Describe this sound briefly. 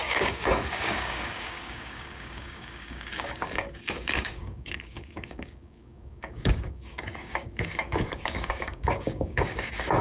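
Hands rubbing and smoothing wood-grain self-adhesive contact paper onto a tree collar: a low, uneven rustle broken by scattered sharp crinkles and clicks as the sheet and its backing are handled.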